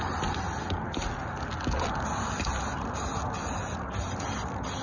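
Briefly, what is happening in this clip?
Aerosol spray-paint can hissing in a long, steady spray, with a few sharp clicks along the way.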